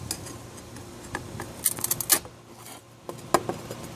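QEP compound tile nipper biting small chips off the edge of a ceramic tile: a series of sharp clicks and crisp snaps as the tile breaks away. There is a quick cluster about two seconds in and another snap about a second later.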